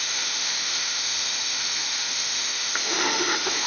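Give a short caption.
Chopped onions and garlic sizzling steadily in hot vegetable oil in a large aluminium pot.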